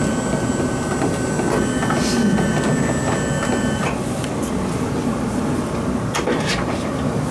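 Electric hospital bed motor running steadily as the head section is raised, stopping about three and a half seconds in. A couple of sharp clicks follow near the end.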